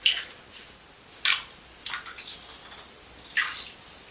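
Bathtub water splashing and swishing as a JackAll Aragon MR floating wobbler is worked through it: four short splashes, spread a second or so apart.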